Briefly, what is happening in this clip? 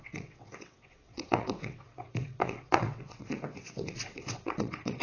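A fork stirring thick flour-and-water poolish starter in a plastic tub.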